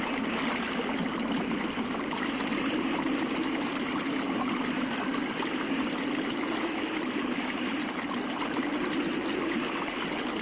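Running water of a mountain stream, a steady rushing.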